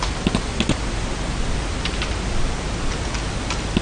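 A few scattered clicks of a computer keyboard and mouse, including a quick pair about a second in, as a spreadsheet cell is opened for typing.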